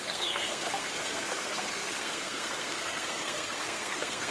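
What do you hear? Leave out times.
Shallow rocky stream trickling steadily over stones.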